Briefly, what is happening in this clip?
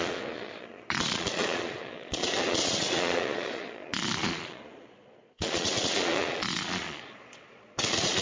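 Fireworks bursting overhead in quick succession.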